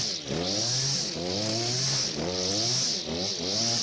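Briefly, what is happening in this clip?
Petrol string trimmer running, its engine revving up and down again and again.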